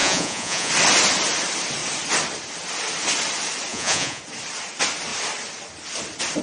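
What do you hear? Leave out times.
A dense rushing rustle of a great many paper banknotes showering down and landing on the floor, full of small crackles.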